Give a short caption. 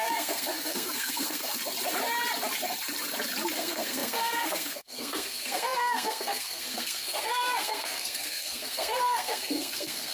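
Chickens clucking.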